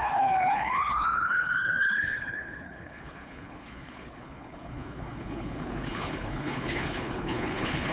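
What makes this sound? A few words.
fire engine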